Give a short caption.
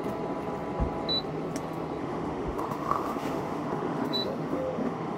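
Water poured in a thin stream from a stainless steel kettle into glass tea glasses, a steady trickling splash.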